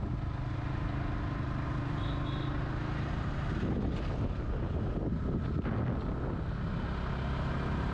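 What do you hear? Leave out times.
Motorcycle engine running while riding, under a steady rush of wind and road noise.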